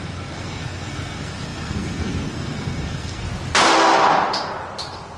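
A single 9mm pistol shot from a Glock 19 firing a Winchester 147-grain Bonded PDX1 hollow point into a ballistic gel block, about four seconds in, its echo dying away over about a second, followed by a few faint clicks. Before the shot, a steady hiss.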